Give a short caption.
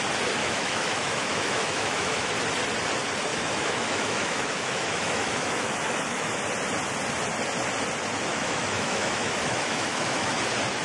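Mountain stream rushing over rocks in small cascades: a steady, even rush of falling water.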